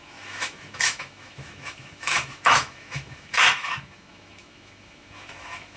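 Knife cutting meat on a wooden cutting board: a handful of irregular sharp knocks, the two loudest just under a second apart in the middle.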